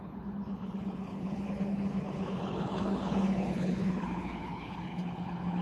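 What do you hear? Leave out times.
A car passing by on the road.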